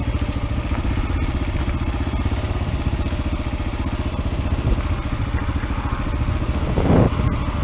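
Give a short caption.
Dual-sport motorcycle engine running at low speed while the bike rolls along a rough path.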